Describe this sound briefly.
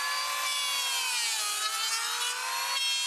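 Electric hand planer running and shaving a timber beam.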